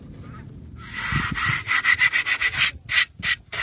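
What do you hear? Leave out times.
A hand rubbing across a plywood board, smearing the soot left by burnt black powder.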